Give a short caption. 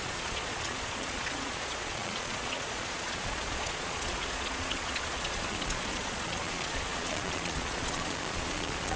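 Steady rain falling: an even hiss with scattered ticks of single drops.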